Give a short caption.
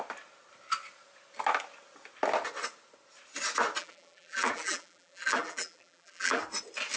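Kitchen knife slicing bell peppers on a wooden cutting board: irregular crisp cuts, with the blade knocking on the board, some strokes coming in quick runs.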